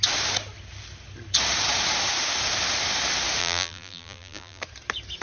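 Water hissing from a garden hose spray nozzle in bursts that start and stop suddenly as the trigger is squeezed and let go, with a long spray of about two seconds starting one and a half seconds in. A few light clicks follow near the end.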